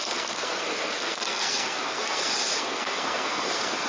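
Steady rush of running stream water, with no other clear event standing out.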